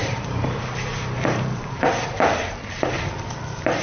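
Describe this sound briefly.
Hand kneading wet gram-flour dough in a plastic bowl, giving about seven sharp, irregularly spaced knocks and slaps as the hand works the dough against the bowl.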